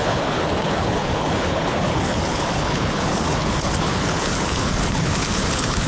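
Wood campfire burning with a steak searing on the coals: a steady hiss with faint, occasional crackles.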